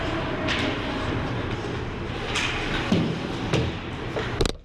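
Ice hockey play on the rink: steady noise of skates on the ice, broken by several sharp knocks of sticks and puck. The loudest knock comes near the end, and then the sound drops away suddenly for a moment.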